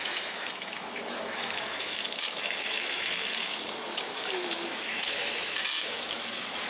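Garden hose spray nozzle spraying water onto a wet dog's coat to rinse it, a steady hiss of water with a few brief louder spatters.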